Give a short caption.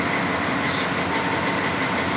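Diesel engine of an SU45 locomotive idling steadily at a standstill.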